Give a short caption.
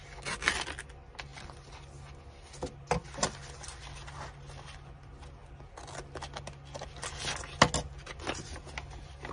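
Paper being handled during journal making: intermittent rustling and scraping of paper, with scattered sharp clicks and taps coming in clusters.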